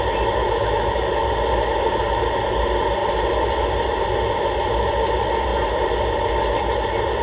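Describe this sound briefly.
Light aircraft's engine running steadily on approach, a constant even drone heard inside the cockpit.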